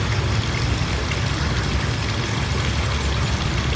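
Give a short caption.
Steady trickle of running water from a swimming pool.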